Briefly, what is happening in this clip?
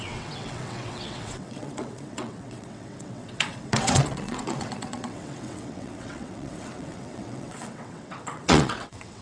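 Wooden door sounds.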